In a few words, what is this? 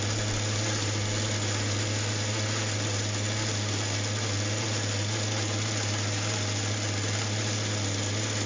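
model boat engine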